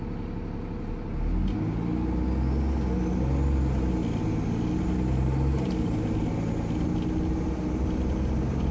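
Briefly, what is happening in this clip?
Dennis Trident 2 double-decker bus's Cummins ISCe diesel engine, heard from inside the passenger saloon.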